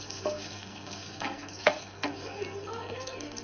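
Hot oil sizzling in a nonstick frying pan as whole spices, including a cinnamon stick, are sautéed. A wooden spatula scrapes and taps the pan a few times, the sharpest tap about two seconds in.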